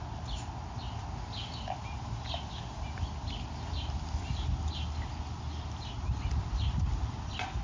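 A small bird chirping in short, falling calls, about one or two a second, over a low outdoor rumble that grows louder near the end; a single sharp click comes just before the end.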